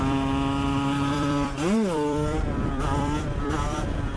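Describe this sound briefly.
KTM 125 EXC two-stroke single-cylinder engine running hard as the motorcycle is ridden, holding steady high revs for long stretches.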